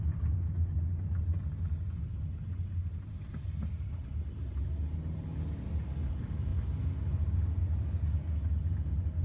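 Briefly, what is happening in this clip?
Car driving on a wet city street, heard from inside the cabin.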